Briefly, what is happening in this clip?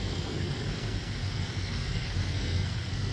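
Steady low rumble of road traffic and car engines.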